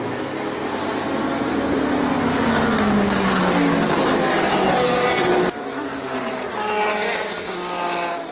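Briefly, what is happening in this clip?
Historic racing-car engines at full racing speed.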